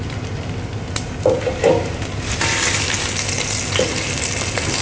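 Floured lamb shanks sizzling in hot olive oil in a stainless steel pot as they are laid in to brown. The sizzle comes up about two seconds in and holds steady, after a few light clicks and knocks.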